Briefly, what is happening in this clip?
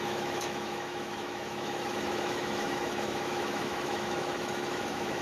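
Engine running steadily to drive a portable circular sawmill, with the large saw blade spinning free and not cutting, giving a steady whine over the engine.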